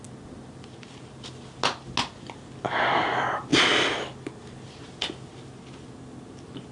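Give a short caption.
A man breathing heavily and sniffing, four deep breaths with a few sharp clicks between them, as he holds back tears.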